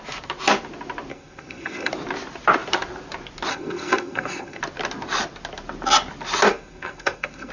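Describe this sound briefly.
A 1990 Polish wall-mounted telephone's plastic case scraping and rubbing against the wall and its mounting bracket while being lined up to hang back on it, with scattered sharp clicks and knocks.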